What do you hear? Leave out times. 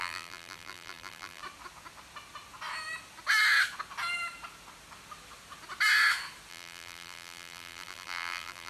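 Red junglefowl calling.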